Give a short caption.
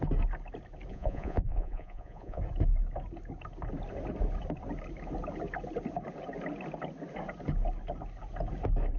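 Kayak being paddled on calm water: irregular splashing and knocks from the paddle strokes.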